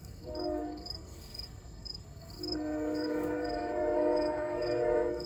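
Train horn sounding one short blast, then a long held blast of several tones together from about two and a half seconds in. Crickets chirp steadily underneath.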